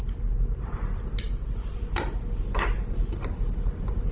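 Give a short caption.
Small plastic LED tea-light candles being set down one after another on a wooden table: a scattered series of light knocks and taps over a low steady hum.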